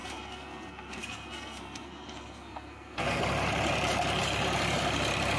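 Massey Ferguson 7250 tractor's three-cylinder diesel engine running steadily under load while it pulls a rotavator through soil. Faint and distant at first, then suddenly much louder and closer a little over two and a half seconds in.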